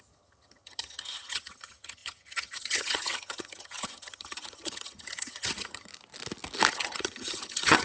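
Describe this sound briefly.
Foil trading-card pack wrapper being torn open by hand, crinkling and tearing.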